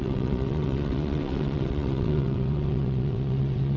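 Helicopter in flight: the steady drone of engine and rotor, with a fast low flutter from the blades.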